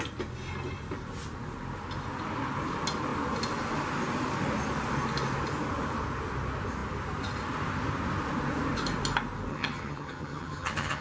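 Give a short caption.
Metal tools knocking, clinking and scraping against an aluminium pressure-cooker lid in scattered sharp strikes, over a steady low rumble.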